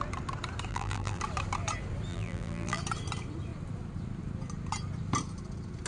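A metal spoon beating egg in a small stainless-steel cup: rapid, even clinking about five or six times a second for the first two seconds, then a few separate metallic clinks.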